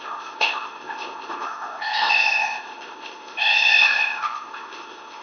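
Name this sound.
cat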